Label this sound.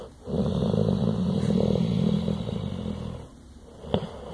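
dog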